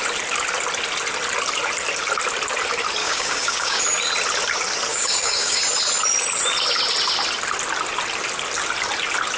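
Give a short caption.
Small stream trickling steadily over rocks.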